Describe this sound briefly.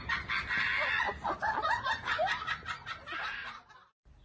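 People laughing hard in quick, repeated bursts, with a few longer high-pitched peals.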